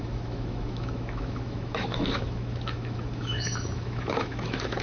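Dog taking and chewing a small treat from a hand: faint scattered clicks and crunches, the loudest about four seconds in, with a brief high squeak just before it.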